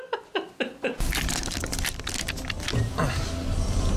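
A brief laugh, then from about a second in the steady low rumble of a car heard from inside the cabin, with scattered clicks and knocks over it.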